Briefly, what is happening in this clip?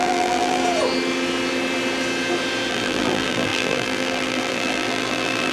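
CNC vertical milling center running a program, its spindle and drives giving a steady whine while a ground-to-taper carbide end mill works the bolt-pattern holes in a metal index plate.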